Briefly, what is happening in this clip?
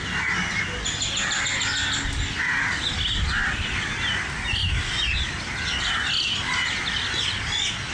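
Dawn chorus of many birds chirping and calling at once from trees, with harsh cawing calls among them.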